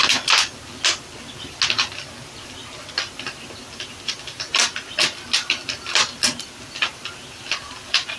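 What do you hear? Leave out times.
Small wood fire crackling, scorching the bottom of a stack of wooden beehive boxes: irregular sharp pops and snaps, sometimes several in quick succession.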